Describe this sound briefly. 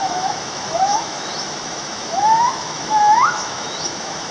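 An animal's whooping calls.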